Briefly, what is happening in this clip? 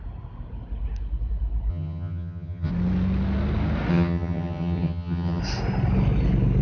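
Heavy diesel trucks running loudly as they pass close by on a road, with other traffic.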